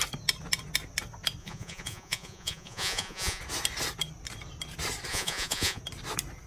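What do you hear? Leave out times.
Close-mouthed eating of soft braised eggplant: wet chewing and lip smacks with many short sharp clicks.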